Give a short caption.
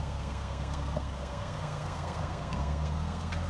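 Jeep Wrangler's engine running at low revs under load as it crawls over boulders, the revs rising and falling with the throttle.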